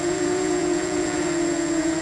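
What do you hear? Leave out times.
FPV quadcopter's brushless motors and propellers whining steadily, heard up close from its onboard camera.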